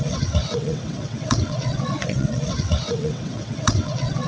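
Two sharp, short clicks about two and a half seconds apart over a faint background hiss.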